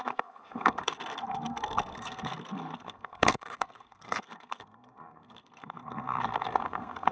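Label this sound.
underwater camera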